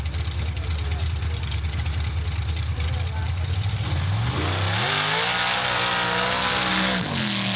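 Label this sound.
truck engine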